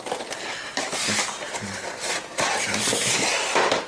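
Stiff cardboard model-kit box being opened by hand: the lid slides off with rustling and scraping of card, broken by a few sharp knocks, the loudest near the end as the box is set down on the cutting mat.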